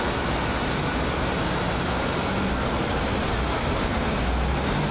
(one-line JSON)
{"title": "Helicopter vs. Frank Gehry, Seattle, WA, USA - Helicopter/EMP Museum", "date": "2013-08-12 15:37:00", "description": "Recorded within the semi-cavernous entrance to the EMP Museum. Neat things happening as the sound of a passing helicopter filled the weird space.\nSony PCM-D50", "latitude": "47.62", "longitude": "-122.35", "altitude": "43", "timezone": "America/Los_Angeles"}